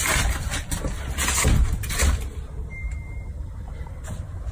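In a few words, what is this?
handling noise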